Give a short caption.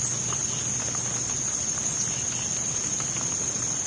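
Water dripping and raindrops pattering onto swamp water and leaves, with a steady high-pitched insect drone behind.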